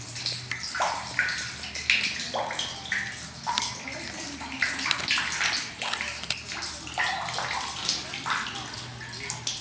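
Water trickling and splashing down a mossy stone face at a spring well, in an uneven, irregular patter.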